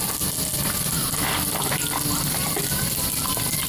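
Bathroom faucet running a thin stream into a sink while soapy hands rub and squeeze thick bar-soap lather, giving small wet clicks and crackles over the steady water.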